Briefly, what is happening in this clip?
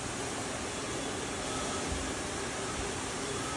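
Hardinge Quest 8/51 CNC lathe running its warm-up cycle: a steady whirring hiss of machine noise with a faint even hum underneath.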